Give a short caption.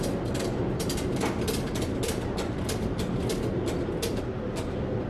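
Ratchet buckle of a load-securing strap being worked to tighten the strap over the paper reels.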